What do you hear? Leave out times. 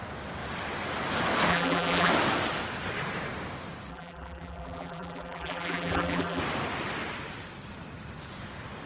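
Sea waves breaking on a shore.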